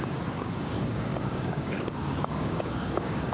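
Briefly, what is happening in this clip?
Road traffic running close by: a low engine hum with wind on the microphone.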